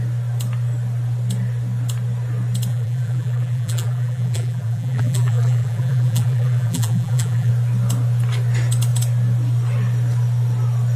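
Scattered sharp clicks from a computer keyboard and mouse, some in quick little runs, over a steady low hum that grows slightly louder about halfway through.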